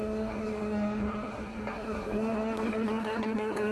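Peugeot 206 GTI engine held at steady revs as the car manoeuvres, with a quick run of sharp clicks past the middle.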